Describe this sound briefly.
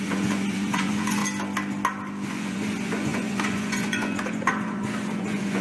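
Automatic hook attachment welding machine running: a steady hum under continual metallic rattling and clinking of small wire hooks and parts, with many sharp clicks.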